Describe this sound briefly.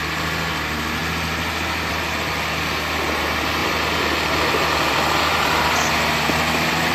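2005 New Holland TM140 tractor's six-cylinder diesel engine running steadily as the tractor drives off.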